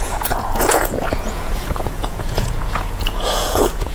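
Close-miked mouth sounds of a person eating with their hands: chewing with wet clicks and lip smacks, then a sip of water from a glass near the end.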